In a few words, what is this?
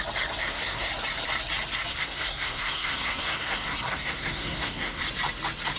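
hose spray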